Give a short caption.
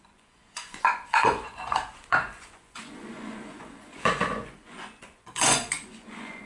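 Dishes, bowls and cutlery being picked up and stacked.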